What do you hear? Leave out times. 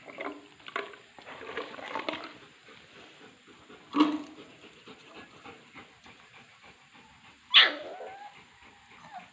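Belgian shepherd puppies vocalising as they play-fight.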